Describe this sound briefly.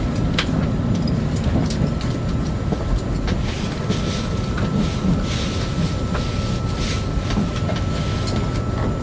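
Passenger train running on rails and slowing down from about 80 to under 20 km/h, heard from inside the car: a steady low rumble with clickety-clack of the wheels over rail joints, the clicks coming further apart as it slows. A thin steady whine sounds over it for much of the time.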